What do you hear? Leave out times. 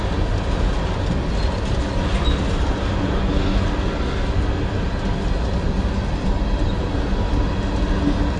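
Norfolk Southern freight train rolling past, a steady rumble of cars on the rails.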